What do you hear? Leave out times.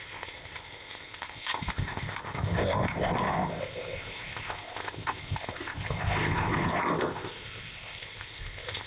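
A scuba diver's regulator breathing underwater.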